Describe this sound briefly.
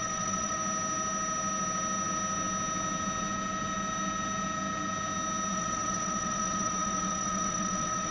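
A steady hum and hiss with several constant high-pitched tones, unchanging throughout.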